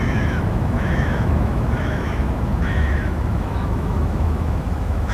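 A crow cawing: four short calls about a second apart, then one more near the end.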